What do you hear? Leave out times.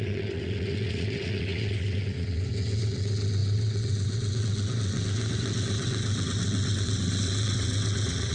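Approaching GE diesel-electric locomotives at the head of a loaded BNSF grain train, working under power.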